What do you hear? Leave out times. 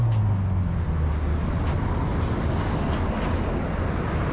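Traffic on a busy city avenue: buses and cars passing.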